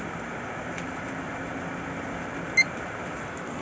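A desktop PC booting, with a faint steady running noise and one short, high beep from the motherboard's POST speaker near the end. The single short beep signals that the power-on self-test passed.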